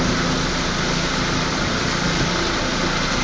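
Cabin cruiser under way: a steady engine drone mixed with the rush of wind and water past the hull.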